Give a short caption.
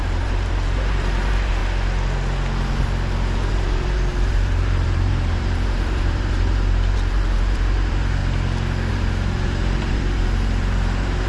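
A large engine running steadily with a deep, unchanging hum, over a continuous hiss.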